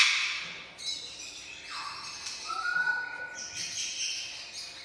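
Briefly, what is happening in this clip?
African grey parrot calling.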